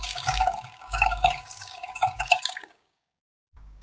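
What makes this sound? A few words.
hand blender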